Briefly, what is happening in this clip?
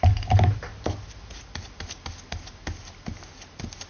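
Hands handling paper and cloth on a cutting mat while glue is brushed on and the cloth smoothed down: scattered rustles, scrapes and light taps.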